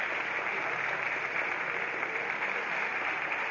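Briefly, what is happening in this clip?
Large theatre audience applauding.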